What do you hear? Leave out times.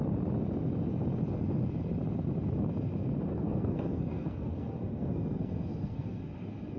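Komatsu PC200 hydraulic excavator working: its diesel engine running steadily under load, with a dense, even mechanical rumble.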